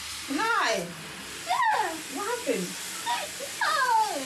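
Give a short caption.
A young girl's high-pitched, distressed cries and exclamations, without clear words, over the faint hiss of a running shower.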